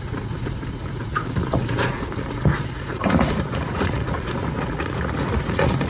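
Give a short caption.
Spicy tteokbokki broth with rice cakes and fish cakes bubbling in a frying pan while a wooden spoon stirs it.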